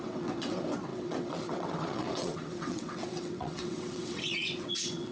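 Cardboard shipping box being opened by hand: rustling and scraping of the flaps and lid, with several sharp clicks and a couple of short cardboard squeaks about four and a half seconds in, over a faint steady hum.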